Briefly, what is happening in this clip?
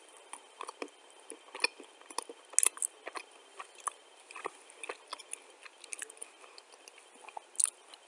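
Dry clay chunks being bitten and chewed right at the mouth.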